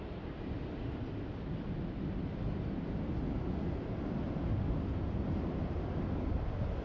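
Freight train of open wagons rolling past across the station yard. It makes a steady low rumble, mixed with wind buffeting the microphone.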